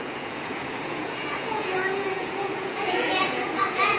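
Young children chattering and talking over one another, an indistinct murmur of small voices that grows livelier near the end.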